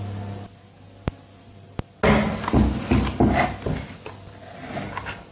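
A low steady hum that cuts off about half a second in. Then two sharp clicks and, about two seconds in, a burst of clattering knocks as the baked tart's metal tart pan is handled and set down on the table with a silicone oven mitt, followed by softer handling noise.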